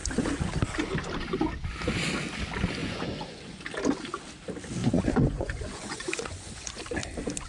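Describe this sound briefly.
Wind buffeting the microphone over water lapping and slapping against a small boat's hull, with scattered knocks and bumps on the boat.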